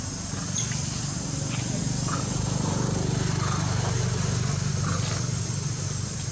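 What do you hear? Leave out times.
Outdoor ambience: a steady high insect drone over a continuous low rumble, with a few faint ticks.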